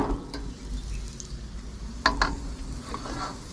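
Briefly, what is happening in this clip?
Food sizzling in a hot wok, with a few brief sharp knocks of a cooking utensil against the pan as it is stirred.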